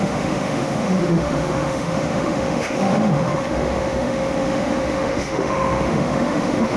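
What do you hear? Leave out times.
A pump motor running steadily: a constant hum tone with an even hiss over it.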